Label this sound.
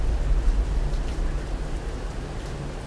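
rain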